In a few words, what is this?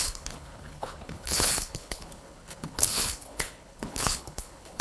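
tape runner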